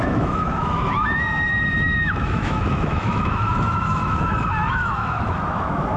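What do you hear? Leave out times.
Riders on the Expedition Everest roller coaster screaming over the loud, steady rush of the coaster train and the wind. There are several long, held high screams.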